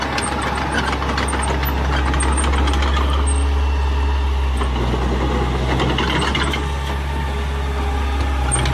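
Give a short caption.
Diesel engine of a small dump truck running steadily while its bed tips up to pour out soil.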